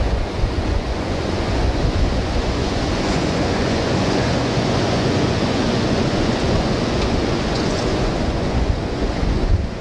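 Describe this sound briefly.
Wind rushing through bare treetops, with wind buffeting the microphone.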